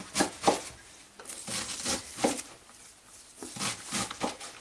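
Raw, pounded chicken chops being picked up and laid one on another on a plastic-covered board: a run of short soft slaps, in three quick groups of about three.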